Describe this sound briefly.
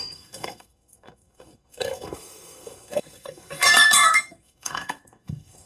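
Copper pipe, brass fittings and metal hand tools clinking and clanking against each other on a hard floor: a series of separate ringing metallic knocks.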